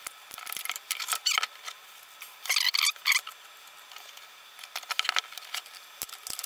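Crackling, scraping and clicking as a flexible mould is pried and peeled off a cured vacuum-bagged carbon-fibre part, in short irregular bursts.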